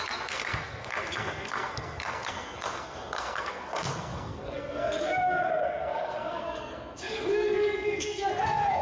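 A volleyball smacking in an echoing gymnasium: a quick, irregular run of sharp slaps with the strongest hit about four seconds in. After that, players' voices call out.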